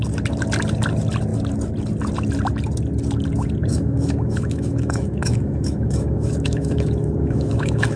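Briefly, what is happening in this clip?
Lake water splashing and dribbling as a freshly caught black bass is rinsed by hand in the shallows, with many small clicks and splashes, over a steady low hum.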